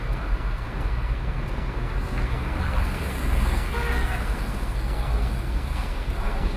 Tianjin Road, Shanghai - Construction site noise
Construction site noise, Traffic Sound, Binaural recording, Zoom H6+ Soundman OKM II
Shanghai, China, 3 December, 11:05